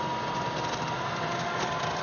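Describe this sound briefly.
Ryobi leaf blower-vacuum running steadily in vacuum mode, drawing leaves up its tube into the bag: a continuous motor and fan whine whose pitch wavers slightly, over a rush of air.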